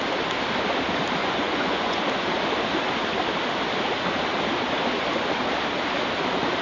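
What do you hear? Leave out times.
A small river flowing steadily, with a few faint crackles from a campfire.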